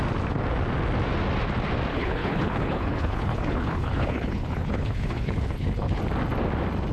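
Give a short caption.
Wind buffeting the camera microphone and tyres rumbling on a dirt road as a mountain bike speeds downhill.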